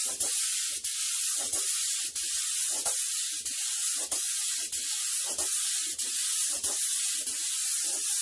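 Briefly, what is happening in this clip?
HVLP gravity-feed spray gun spraying a sanding coat of lacquer.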